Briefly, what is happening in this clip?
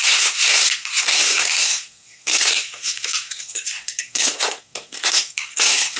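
Paper dollar bills crinkling and crumpling as a capuchin monkey rolls and scrunches them together in his hands, in irregular rustling bursts.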